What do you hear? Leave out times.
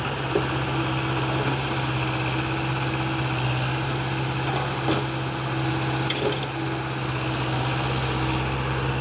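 Diesel engine of a JCB tracked excavator running steadily while it digs.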